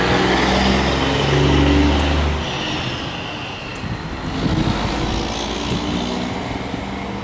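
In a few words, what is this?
vehicle engine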